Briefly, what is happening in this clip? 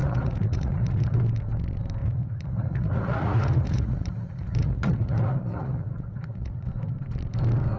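Off-road four-wheel-drive's engine driving hard along a rough dirt track, heard from a camera mounted on the vehicle. The engine revs rise and fall several times as the driver accelerates and backs off, with frequent knocks and rattles from the vehicle bouncing over the ground.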